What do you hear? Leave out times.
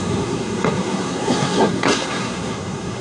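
Fireworks going off.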